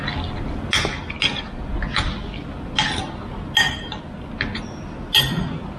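A metal spoon clinking and scraping against a ceramic bowl while scooping cheesy noodles, about nine sharp clinks roughly a second apart.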